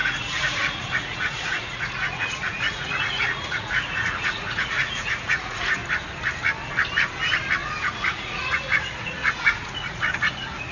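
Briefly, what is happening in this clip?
A flock of domestic ducks, Indian runners and Khaki Campbells, quacking without let-up, many short calls overlapping in a rapid chatter.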